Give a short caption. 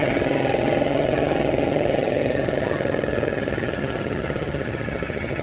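Long-shaft outboard motor on a small fishing boat starts up and runs fast, with a rapid, even beat.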